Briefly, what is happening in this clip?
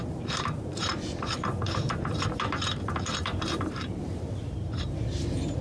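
Irregular small metallic clicks and clinks as the steel lug nuts are unthreaded by hand from a rear wheel and handled.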